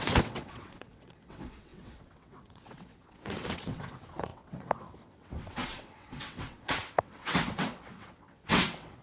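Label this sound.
rustling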